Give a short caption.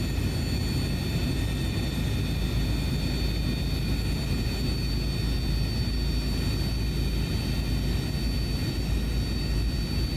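Cabin noise of an MD-88 taxiing on its single running left Pratt & Whitney JT8D turbofan: a steady low rumble with a high engine whine.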